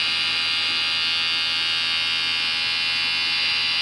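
Electric hair clippers running steadily, a faint even buzz.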